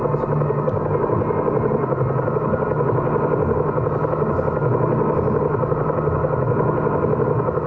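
Steady aircraft noise on the soundtrack of a vintage airline TV commercial, played over a conference room's loudspeakers. It cuts off shortly before the end.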